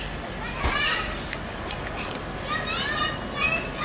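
Outdoor background of children's voices, short high-pitched calls and shouts, with a low knock about a second in and three sharp clicks in the middle.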